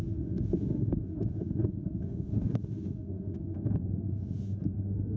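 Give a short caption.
A car driving on a snow-covered road, heard from inside the cabin: a steady low rumble of engine and tyres.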